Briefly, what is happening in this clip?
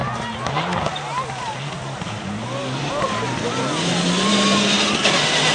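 Rally car engine accelerating hard.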